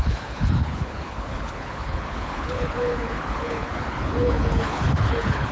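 A bird cooing faintly in the middle: a short run of about five low, hoot-like notes, over a steady low rumble on the microphone.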